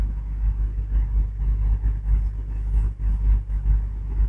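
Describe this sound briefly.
Steady low rumble of background noise.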